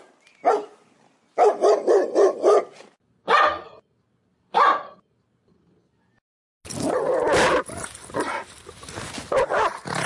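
Dog barking: quick runs of sharp barks, then single barks. After a short pause there is a longer, rougher and noisier stretch of barking.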